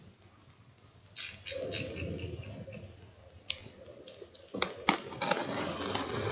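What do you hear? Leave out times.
Snap-off utility knife cutting through packing tape and cardboard on a parcel: a long, scraping cut broken by a few sharp knocks.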